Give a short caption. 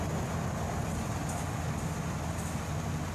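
Iseki HC80 rice combine harvester's engine and threshing machinery running steadily while it cuts rice, a deep continuous drone that slowly gets fainter as the machine moves away.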